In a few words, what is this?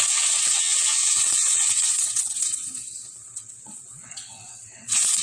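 pouring water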